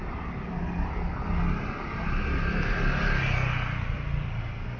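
A motor vehicle's engine passing close by on the street. It hums steadily, grows louder toward the middle and eases off near the end.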